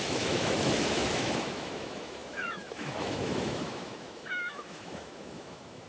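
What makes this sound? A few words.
ocean waves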